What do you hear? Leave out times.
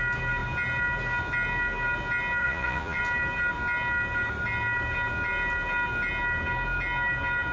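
Railroad crossing warning bells ringing steadily and rapidly while a passenger train rolls past the crossing, its low rumble underneath. The bells keep ringing after the last car clears the road.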